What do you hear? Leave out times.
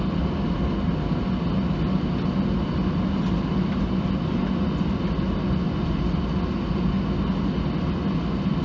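Steady cabin drone of an Airbus A319 taxiing on its two CFM56 engines, with a faint whine over a low rumble.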